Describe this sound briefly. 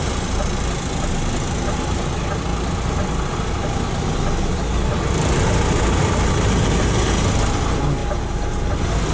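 Truck engine running steadily.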